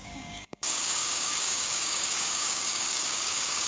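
Electric mixer-grinder grinding whole black peppercorns: a steady, loud, hiss-like whir that starts abruptly about a second in.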